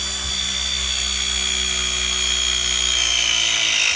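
Novopress battery press tool running a full press cycle, its electric motor and hydraulic pump whining steadily as the jaws crimp a 22 mm press fitting onto copper pipe. The whine starts suddenly and its pitch sags slightly near the end as the press completes.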